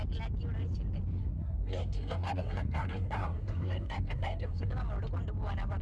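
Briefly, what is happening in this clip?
A steady low rumble of a car on the move, heard inside the cabin, with a person talking over it most of the time.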